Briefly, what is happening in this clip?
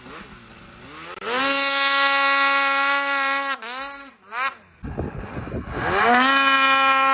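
Snowmobile engine revving hard as the sled ploughs through deep snow.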